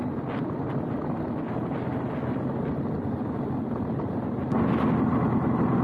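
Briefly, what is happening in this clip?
KTM 790 Adventure's parallel-twin engine running steadily as the bike rides a gravel trail, with wind on the microphone.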